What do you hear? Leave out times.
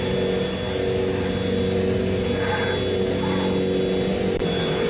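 5-axis CNC router's HITECO spindle running with a steady hum as its long carving bit mills an EPS foam block.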